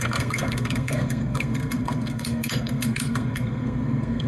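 Metal fork clicking rapidly against a ceramic bowl while beating eggs, the clicks thinning out and stopping about three and a half seconds in.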